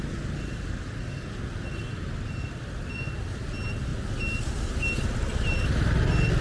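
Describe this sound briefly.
Busy city street traffic.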